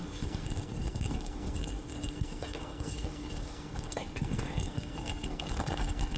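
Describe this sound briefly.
Loose dried herbs rustling and crackling in a glass jar as it is handled close to the microphone, with many small clicks and soft bumps.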